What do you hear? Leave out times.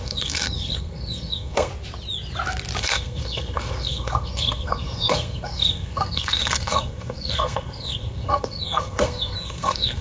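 A machete chopping into the husk of a green coconut, cutting off its top: several sharp, irregularly spaced strikes with lighter taps between them. Chickens call throughout.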